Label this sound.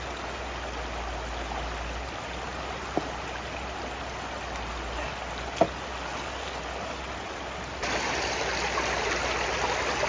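stream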